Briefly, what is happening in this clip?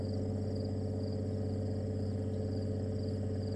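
Steady low electrical hum on the webcam's audio feed, made of several held tones, under a continuous high, rapidly pulsing trill of insects. There are no calls or sudden sounds from the perched hawk.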